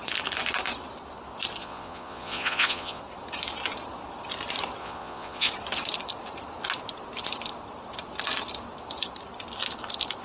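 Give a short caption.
Weeds being pulled by hand from among loose river pebbles: irregular clicks of stones knocking together and short scraping rustles.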